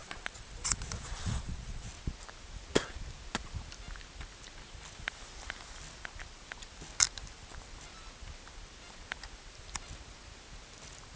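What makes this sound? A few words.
ambience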